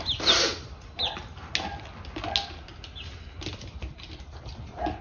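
Young chickens peeping a few times in short, high, falling chirps, with scattered light clicks and taps of beaks pecking.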